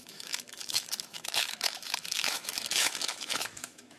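Foil wrapper of a baseball card pack crinkling and tearing as it is ripped open by hand, a dense crackle that stops about four seconds in.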